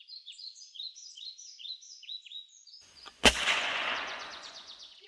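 Birds chirping in a quick series of short falling notes. About three and a half seconds in comes a single loud gunshot, and its echo fades over about a second and a half while the chirping goes on.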